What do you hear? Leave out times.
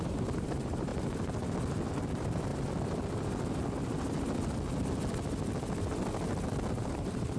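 Helicopter in flight, its rotor and engine running steadily with an even drone.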